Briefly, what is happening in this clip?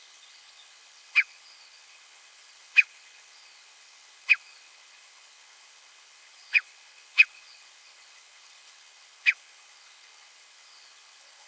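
Eurasian curlew giving short, sharp alarm calls.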